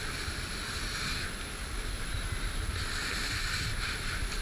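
Whitewater rushing and splashing over a GoPro on a kayak running a rapid: a steady rushing hiss with low rumbling on the microphone.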